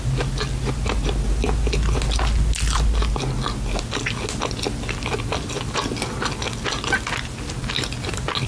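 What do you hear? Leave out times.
Close-miked chewing of a soft donut, with many small wet mouth clicks and smacks and a few sharper ones. A faint steady low hum runs underneath.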